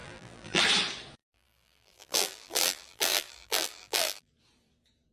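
Two loud, short, noisy bursts during the puppy clip, then a black cat sneezing five times in quick succession, about two a second.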